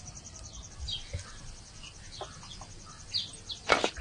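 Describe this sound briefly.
A wooden spoon stirring and scraping in a clay pot.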